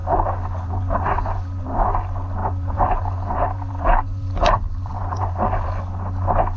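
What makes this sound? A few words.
paddleboard splashing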